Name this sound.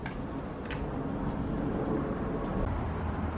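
vehicle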